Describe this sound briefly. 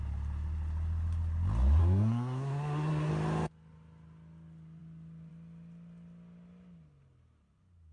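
Toyota Land Cruiser pickup's engine revving under load as it claws up a muddy rutted bank.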